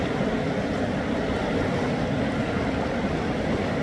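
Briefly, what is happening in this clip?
Fast mountain river rushing over rapids, a steady loud rush of water.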